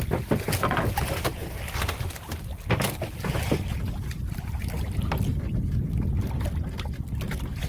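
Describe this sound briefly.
Small outrigger fishing boat under way while trolling: a steady low engine rumble with wind and water noise.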